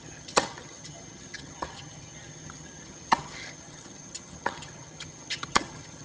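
Tennis groundstroke rally on an outdoor hard court: sharp racket strikes on the ball about every one to one and a half seconds. The three loudest hits come from the near end, the quieter ones from the far end, with lighter ball bounces between them.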